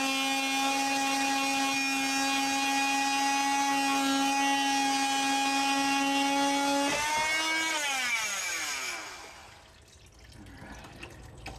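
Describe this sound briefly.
Corded oscillating multi-tool running with a steady, high whine as its blade cuts through a water heater's supply pipe.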